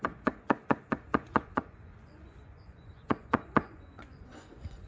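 A large kitchen knife chopping onion on a thick wooden chopping block: a quick run of about nine knocks, a pause, then three more knocks a little after three seconds in.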